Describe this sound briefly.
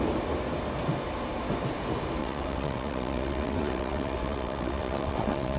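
Yokohama Municipal Subway 3000A-series train running, heard from inside the car: a steady rumble of wheels on rail with clacks over the rail joints.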